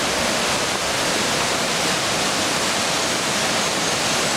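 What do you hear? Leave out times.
Tanur Waterfall on the Ayun stream.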